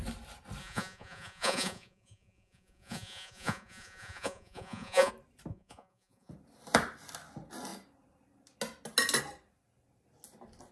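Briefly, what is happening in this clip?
Chef's knife slicing a bell pepper into strips on a wooden cutting board: irregular sharp knocks of the blade against the board, with softer scraping between the cuts and a few short pauses.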